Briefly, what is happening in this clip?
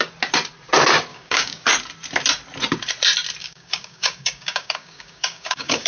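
Scattered clicks, taps and clatters of a plastic electric grater being handled and taken apart, its casing, drum and handle pieces knocked and set down on the workbench.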